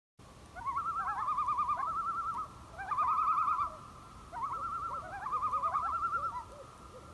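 Common loon giving tremolo calls: three bouts of rapid, wavering, laughter-like notes, each opening with a rising note, with fainter lower notes near the end.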